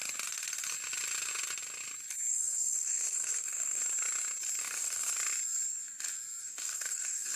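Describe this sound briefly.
Battery-powered Plarail toy train (Duck) running with a high motor whine and rattling plastic gears, mixed with clicks and knocks of handling.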